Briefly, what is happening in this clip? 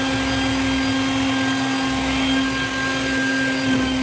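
Small canister wet/dry shop vacuum running steadily with a constant-pitch motor hum, its hose nozzle sucking up dog hair and debris from a concrete floor.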